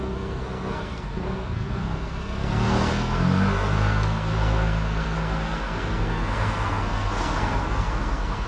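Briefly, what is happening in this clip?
Street traffic.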